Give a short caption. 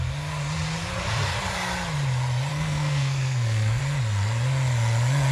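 Off-road SUV engine pulling up a snow-covered track, its revs climbing and dropping again and again.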